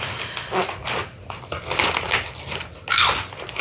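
A person crunching and chewing nacho-style corn chips: a series of short, crisp crunches, the loudest a little after three seconds in.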